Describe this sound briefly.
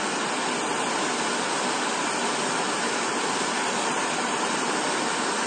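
Ordinary gas blowtorch burning with a steady rushing hiss, its flame heating a copper pipe joint up to brazing temperature for silver solder.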